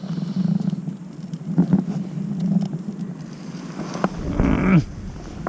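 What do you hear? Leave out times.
Small clicks and taps of metal chopsticks while eating grilled yellowtail collar, over a low hum.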